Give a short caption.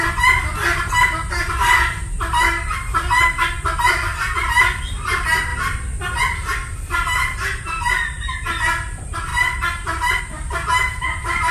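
A flock of guinea fowl and young turkeys calling without pause, many short harsh calls overlapping, with a steady low rumble underneath.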